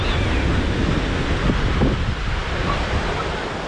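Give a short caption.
Ocean surf breaking on the beach, with wind buffeting the microphone in a low rumble.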